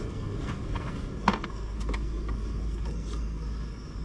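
Scattered short clicks and knocks of metal and plastic parts as the opened underseat compartment and rear luggage rack of a Honda Activa scooter are handled during a roadside repair, over a steady low rumble.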